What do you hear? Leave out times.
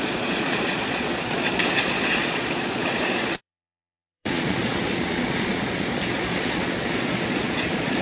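Water splashing and sloshing as a short whitewater playboat kayak is tipped and flipped end over end on flat water.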